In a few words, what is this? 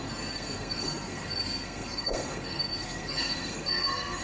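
lathe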